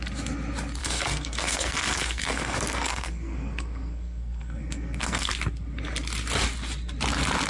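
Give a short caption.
Plastic packaging bags and paper pages being handled: irregular crinkling and rustling, with a few sharp knocks.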